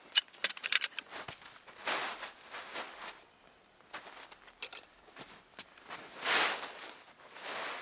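Steel nail tent stakes clinking together in a gloved hand, a quick run of sharp clicks, then several longer crunches in snow as he works stakes out of frozen ground, the loudest about six seconds in.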